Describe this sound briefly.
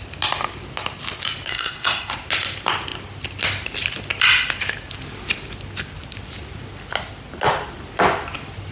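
Small plastic slime tubs being handled and opened, and clear slime peeled out of the tub and stretched by hand.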